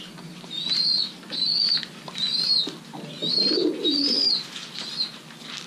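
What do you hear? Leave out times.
Racing pigeons cooing.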